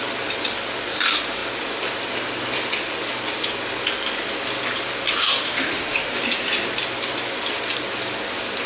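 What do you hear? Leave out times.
Eating sounds: hands squishing and mixing water-soaked rice in steel bowls, with chewing and small ticks of fingers against steel.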